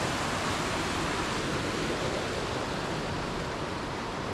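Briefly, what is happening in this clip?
Rocky river rushing over boulders: a steady, unbroken noise of running water.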